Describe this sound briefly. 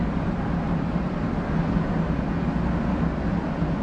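N700-series Shinkansen passing through the station at high speed.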